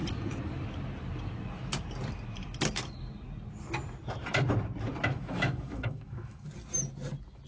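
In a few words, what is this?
clicks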